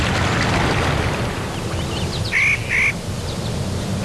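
Two pairs of short, nasal, quack-like bird calls, the first pair about two and a half seconds in and the second near the end, over a soft wash of water noise that fades in the first second or so.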